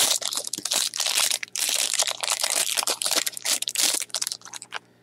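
Foil trading-card booster pack wrapper crinkling and tearing open in the hands: dense crackling for about four and a half seconds, then only a few light rustles.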